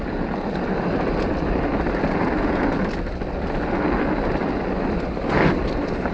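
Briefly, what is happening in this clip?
Mountain bike riding along a dirt trail: tyres rolling on the ground, with the chain and frame clicking and rattling over bumps.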